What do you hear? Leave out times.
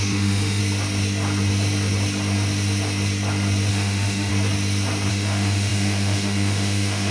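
Hoover front-loading washing machine on its main wash, the motor turning the drum with a steady low hum while water and laundry slosh and splash inside.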